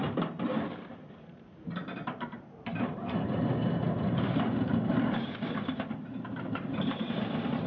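Gold Medal Olde New Orleans 1087 block ice shaver starting up about two and a half seconds in and running steadily, shaving a block of ice into snow that falls into a plastic tub. Before it starts, a few clunks of the machine being loaded and closed.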